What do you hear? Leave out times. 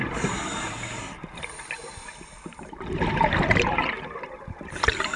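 Scuba regulator exhaust recorded underwater.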